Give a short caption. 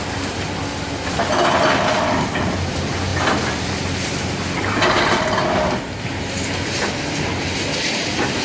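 Diesel engine of heavy construction machinery running steadily. After a cut, a Caterpillar 320D hydraulic excavator's engine runs under repeated knocks and crashes of concrete breaking and rubble falling as it demolishes a building.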